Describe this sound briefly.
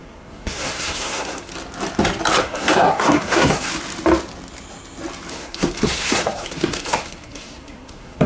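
Cardboard product box being opened and handled by hand.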